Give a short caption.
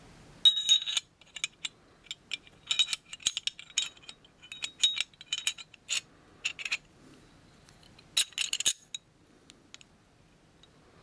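Steel slide and barrel of a field-stripped Walther PPQ 9mm pistol clicking and clinking against each other as they are handled and fitted together. The clicks come in quick clusters of sharp metallic clinks.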